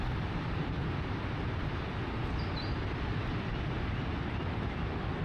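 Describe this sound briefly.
Steady wind rumbling on the microphone.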